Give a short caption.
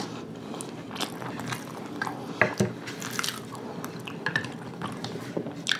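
Two people chewing and biting into gobi parathas (cauliflower-stuffed flatbreads) close to the microphone, with many irregular sharp clicks throughout, among them spoons tapping small bowls of curd.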